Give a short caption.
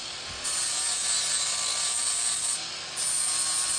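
Wood being sanded by hand.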